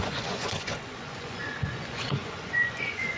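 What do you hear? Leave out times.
Filleting knife working a fish on a plastic cutting board: a few scattered clicks and taps.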